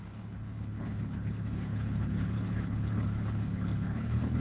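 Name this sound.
car engine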